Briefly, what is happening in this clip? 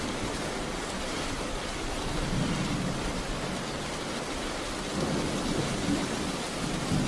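Heavy rain falling steadily, with low rolling thunder rumbling through it.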